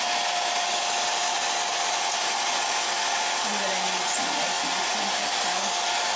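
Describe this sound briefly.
Handheld blow dryer running steadily, a constant hiss with a steady whine, drying freshly brushed crackle medium so that the crackle forms.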